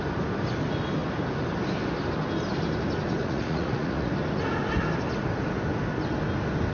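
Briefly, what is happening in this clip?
Steady rushing outdoor noise of distant airport and road traffic.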